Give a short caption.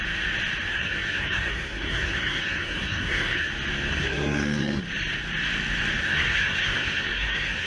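Motorcycle engines running at low revs, a low steady rumble.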